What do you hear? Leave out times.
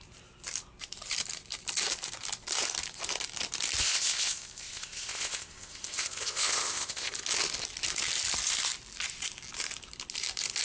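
Foil wrappers of 2017-18 Donruss basketball card packs being torn open and crinkled by hand, in repeated irregular bursts of rustling.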